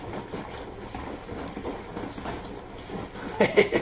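Petrol mixed with two-stroke oil sloshing inside a 20-litre plastic jerrycan as it is shaken to mix the fuel, with a brief louder burst near the end.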